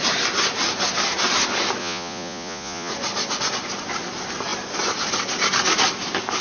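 An alcohol wipe rubbed back and forth over a motorcycle helmet's shell to clean it: faint, repeated swishing strokes, thinning out in the middle and picking up again near the end.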